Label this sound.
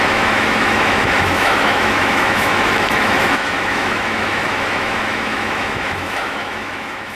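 kitchen ambience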